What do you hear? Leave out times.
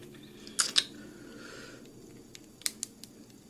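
Close-miked eating sounds from a seafood boil: scattered sharp clicks and crackles of food and crab shell being handled, with some chewing.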